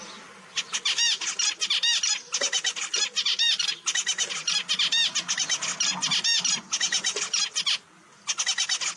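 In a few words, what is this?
zebra finch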